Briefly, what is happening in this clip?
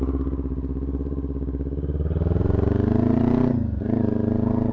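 Kawasaki Ninja 400's parallel-twin engine running as the bike pulls away and rides at low speed.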